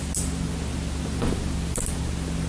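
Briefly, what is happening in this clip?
Neodymium magnet balls (Neoballs) clicking sharply as clusters of them snap together in the hands.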